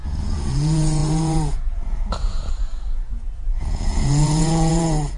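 A person snoring: two long snores of about a second each, about three and a half seconds apart, with a breathy intake of air between them.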